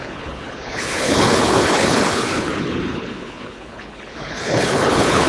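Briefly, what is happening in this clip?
Small Black Sea waves washing up onto a sandy beach.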